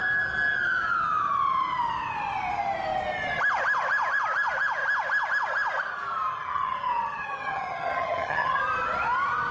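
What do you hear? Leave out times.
Several police car sirens sounding together, overlapping slow rising-and-falling wails.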